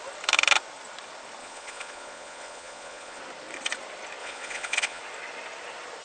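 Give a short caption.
Hands handling and fixing a small bird-feeder house in place.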